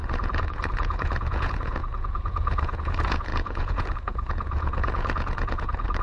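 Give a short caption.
Small outrigger fishing boat's engine running steadily under way, with a fast, even pulse, over the rush of wind and choppy water against the hull.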